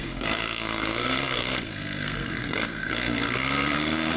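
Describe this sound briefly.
Honda CRF230 dirt bike's single-cylinder four-stroke engine running under load on a muddy trail. Its pitch rises and falls again and again as the throttle is worked and gears change, with a few brief dips.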